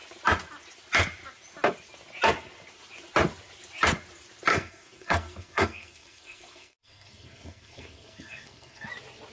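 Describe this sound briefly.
Mallet blows on a wooden table frame, knocking the rails' mortise-and-tenon joints home into the legs.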